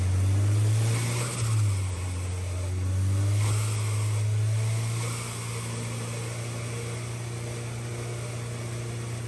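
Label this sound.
car engine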